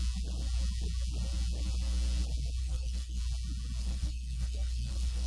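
Loud steady electrical mains hum with a constant hiss on top, typical of a poor audio recording chain. A muffled voice talks underneath it.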